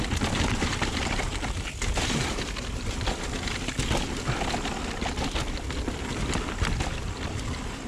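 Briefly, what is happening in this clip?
Mountain bike descending a dirt singletrack at speed: a steady rush of knobby tyres on soil and leaves and air past the microphone, broken by frequent knocks and rattles of the bike over bumps and roots.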